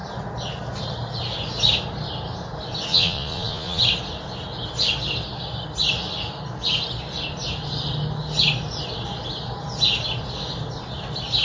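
Small songbirds, sparrows and tits, chirping and calling to each other in a spring morning chorus: a steady stream of short, high chirps from several birds. Under them runs a steady low hum.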